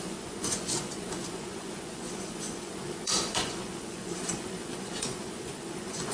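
Light handling noises and small clicks of metal and plastic parts being fitted by hand onto a graphics-card heatsink, with two sharp clicks close together about halfway through.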